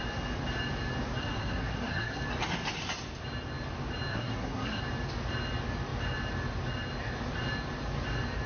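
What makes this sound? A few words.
diesel locomotive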